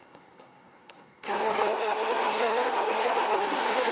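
Electric hand blender puréeing strawberries in a plastic beaker. After about a second and a half of near stillness with a few faint taps, the motor switches on and runs steadily at one pitch, stopping briefly right at the end.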